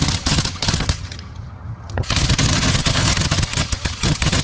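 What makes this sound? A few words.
firework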